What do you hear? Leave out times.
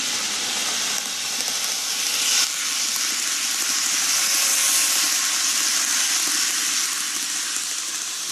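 N-gauge model electric train running round its loop of TOMIX track: a steady whir of the motor and wheels on the rails. It fades somewhat as the train runs along the far side.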